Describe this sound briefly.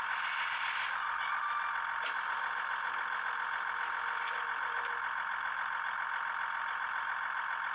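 Recorded diesel engine sound of a British Rail Class 158 diesel multiple unit, played through the small speaker of a Bachmann OO-gauge model by its Zimo MX645P22 sound decoder. The engine runs steadily as the unit pulls in and stops.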